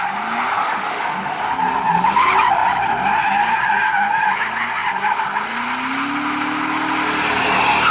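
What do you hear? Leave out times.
Dodge Dakota pickup's engine revving hard, rising again and again, with its tyres squealing as they break loose.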